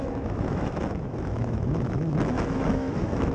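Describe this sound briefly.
Racing jet ski engine running at speed, its pitch rising and falling repeatedly as the throttle works, with wind buffeting the microphone and water spray.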